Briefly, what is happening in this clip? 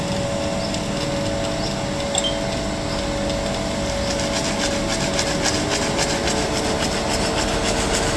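Steady machine hum with a few faint steady tones, as from a running commercial combi oven's fan.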